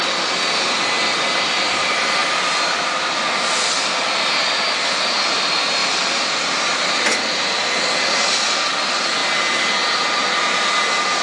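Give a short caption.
Jet airliner engines running: a steady rushing noise with a faint high whine that drifts a little in pitch.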